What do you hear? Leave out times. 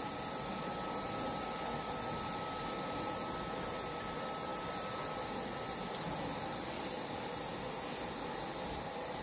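Steady machine hum and hiss with several high whining tones held level, the kind of noise a fan or ventilation unit makes.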